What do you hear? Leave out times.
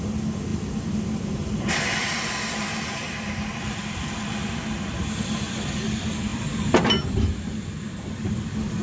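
Ffestiniog Railway steam train running with a steady rumble.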